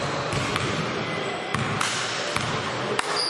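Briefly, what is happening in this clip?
A basketball bouncing on the court in a gym, with sharp knocks scattered through a dense, steady hall din. A couple of brief high squeaks come through, typical of sneakers on the floor.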